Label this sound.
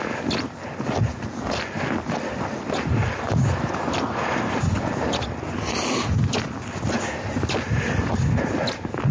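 car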